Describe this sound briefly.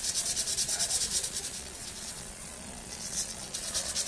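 Felt-tip sketch pen scribbling rapidly back and forth on paper, filling in a small area with colour: a faint, quick scratching.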